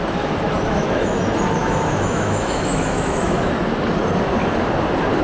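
Steady background noise of a busy indoor shopping mall: crowd murmur over a constant low rumble. A faint high whine rises slowly from about one to three and a half seconds in.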